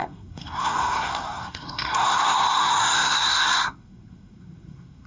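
A person's breath close to the microphone: a softer breath about a second in, then a louder, longer breath that stops abruptly just before four seconds.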